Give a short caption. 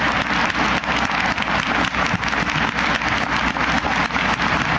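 Large audience applauding steadily: dense, continuous clapping.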